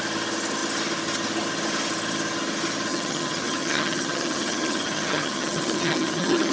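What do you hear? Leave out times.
Gas brazing torch flame hissing steadily on a radiator tank during brass brazing, with a steady hum underneath and a few light clicks.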